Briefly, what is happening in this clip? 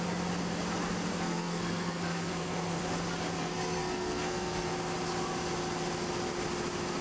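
Inside a Nova Bus LFS city bus.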